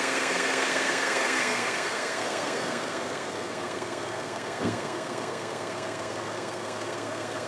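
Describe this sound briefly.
2000 Audi A6's 2.8-litre V6 running at raised RPM, held up to bring the oxygen sensors up to temperature.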